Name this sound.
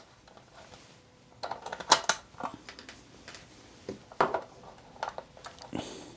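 side cutters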